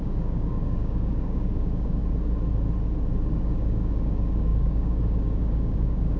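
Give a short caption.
Steady low rumble of an idling vehicle engine, with a faint constant whine above it.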